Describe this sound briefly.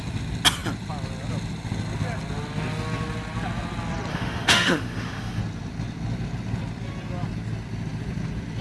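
Car engines idling steadily, a low even hum.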